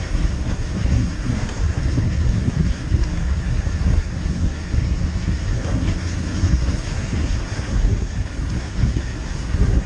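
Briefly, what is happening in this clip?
Motorcycle riding along a gravel track, heard mostly as a steady, low rumble of wind buffeting on the microphone, with engine and tyre noise underneath.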